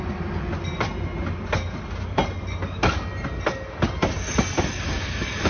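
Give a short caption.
Metra bilevel commuter cars rolling past close by.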